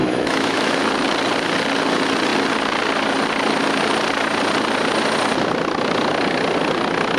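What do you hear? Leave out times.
T129 ATAK attack helicopter in flight, its rotor and twin turbine engines running loud and steady with a thin high whine over dense rotor noise.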